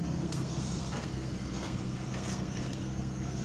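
A steady low mechanical hum, with a few faint knocks.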